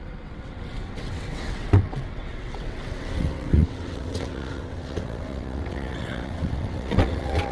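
A person climbing out of the driver's seat of a 2021 Honda Civic: a few muffled knocks and handling sounds from the door and body, the clearest about one and a half and three and a half seconds in, over a steady low hum of the car running.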